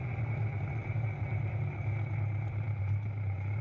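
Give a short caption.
Motorcycle engines idling with a steady low rumble.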